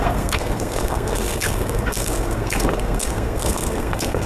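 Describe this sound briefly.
Close-up chewing of rice and curry eaten by hand: a steady stream of small wet mouth clicks and smacks as a mouthful is chewed.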